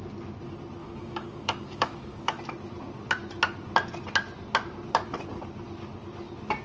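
Fired red clay bricks clinking and knocking against one another as they are picked up by hand from a heap, about a dozen sharp clinks in quick, uneven succession starting about a second in, with a last one near the end.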